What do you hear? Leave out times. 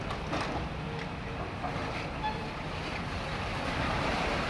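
Hydraulic demolition excavators tearing down a building: steady diesel engine rumble, with scattered sharp crashes and clatters of breaking masonry and falling debris.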